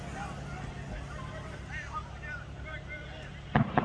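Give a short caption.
Aerial fireworks going off.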